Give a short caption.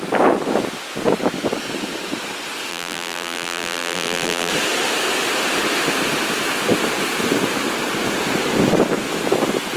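Ocean surf washing in onto the beach below, with wind rushing over the microphone.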